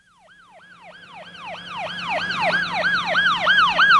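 Siren yelping in fast repeated sweeps, each a quick rise then a fall in pitch, about three a second. It fades in from silence and grows steadily louder, over a faint low hum.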